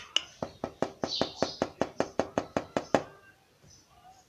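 Indian ringneck parakeet at a mirror making a fast, even run of sharp clicks, about five or six a second. The clicks stop about three seconds in.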